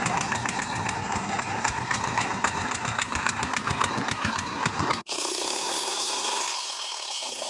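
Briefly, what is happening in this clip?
Engines of mobile rice-mill vehicles running as they drive past, with a rapid, even beat.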